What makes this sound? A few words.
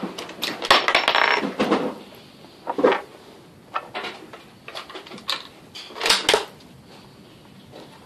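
rifle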